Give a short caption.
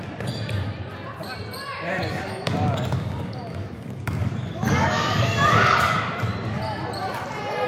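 A basketball bouncing on a hardwood gym floor during play.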